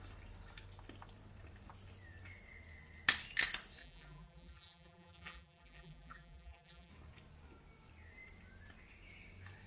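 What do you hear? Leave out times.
Roasted salted sunflower seeds being cracked open between the fingers: short, sharp shell cracks at intervals, several times.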